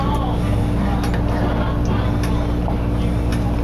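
Wooden spoon stirring thick soup in an enamelled pot: faint scraping with a few light knocks of the spoon, the sharpest about three seconds in, over a steady low electrical hum.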